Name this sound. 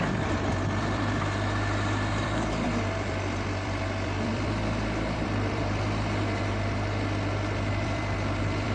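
excavator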